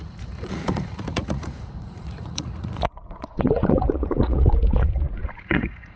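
Water splashing and sloshing as a small bass is lowered over the side of a kayak and let go. About three seconds in, the sound turns muffled and rumbling as the camera goes under the water with the fish, then clears near the end as it comes back up.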